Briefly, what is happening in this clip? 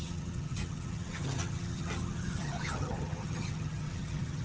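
First-generation Toyota Sequoia's V8 engine running at low crawling revs as the SUV works over rocks, its note stepping up and down with the throttle. Scattered knocks and crunches of tyres rolling over loose stone run throughout.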